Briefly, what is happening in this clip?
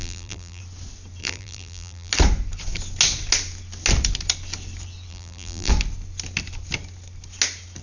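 Irregular knocks, thuds and sharp clicks of footsteps and handling on wooden deck boards, over a steady low hum.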